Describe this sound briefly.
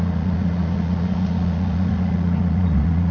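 Bulldozer's diesel engine running with a deep, steady drone.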